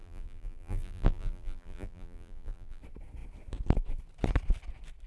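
Microphone handling noise as the microphone is adjusted: irregular knocks, bumps and rustling, with a sharp thump about half a second in and several more near the end.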